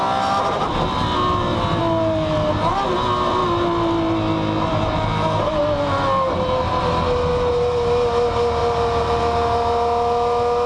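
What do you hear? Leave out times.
Maserati MC12 Corsa's V12 engine at full racing revs, heard from inside the cockpit, its pitch climbing through the gears.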